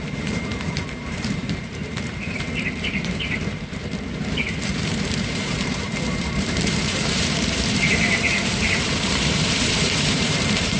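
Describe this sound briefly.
Open fire of dry grass and straw burning, hissing and crackling with sharp snaps.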